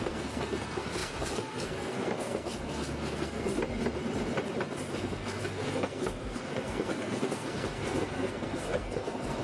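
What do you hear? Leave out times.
Passenger train passing close by at speed.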